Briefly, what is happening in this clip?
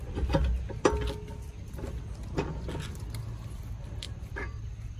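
Four-way lug wrench clinking on steel lug nuts as it is fitted and turned on a car wheel: a few separate sharp metal clinks and knocks.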